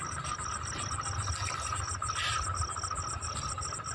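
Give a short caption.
Field insects chirping in a steady, fast, even pulse over a steady high drone. A few times a metal shovel scrapes into dry, crumbly soil.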